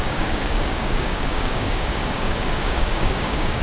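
Steady hiss of a voice-over microphone's noise floor, with no distinct sounds.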